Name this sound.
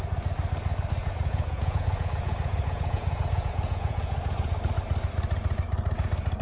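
motorcycle engine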